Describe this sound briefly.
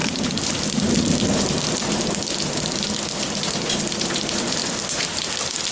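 Heavy rain pouring steadily onto a lawn and standing floodwater, a dense even hiss.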